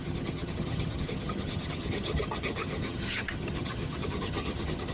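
Graphite pencil shading lightly on paper: faint, quick back-and-forth scratching strokes, with one sharper scratch about three and a half seconds in.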